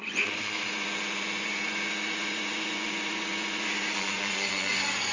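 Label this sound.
rotary tool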